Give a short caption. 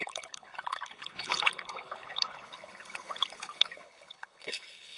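A diver's scuba regulator breathing underwater: faint hissing inhalations between three bursts of bubbling, crackling exhalation.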